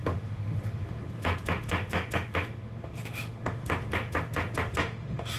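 Kitchen knife chopping on a plastic cutting board: a few single cuts, then two quick runs of chops at about four a second, separated by a short pause.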